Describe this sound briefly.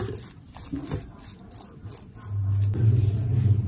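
Metal spoon clinking and scraping against a glass bowl while stirring fish paste.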